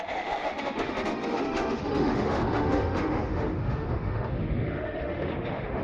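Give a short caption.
Mixed formation of military fighter jets, F-4 Phantoms among them, passing overhead with a continuous jet-engine roar.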